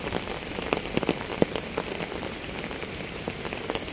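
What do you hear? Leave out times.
Steady rain falling on a surface.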